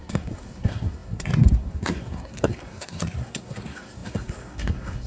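Footsteps of a hiker walking downhill over a dirt trail strewn with dry fallen leaves, each step a short crunch with a low thud, at a steady walking pace.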